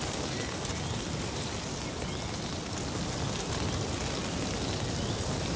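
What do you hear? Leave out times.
Leaves rustling in a breeze.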